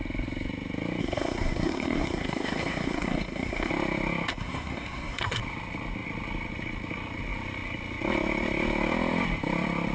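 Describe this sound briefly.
Dirt bike engine running along a trail, its revs rising and falling with the throttle.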